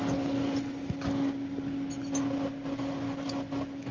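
TIG welding arc laying a tack weld on a stainless steel 2-inch SCH10 pipe joint: a steady buzz that comes up as the arc is struck at the start, with a few faint ticks over it.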